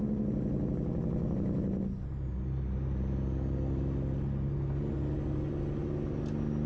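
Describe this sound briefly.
Freightliner Classic XL semi-truck's straight-piped diesel engine running under load.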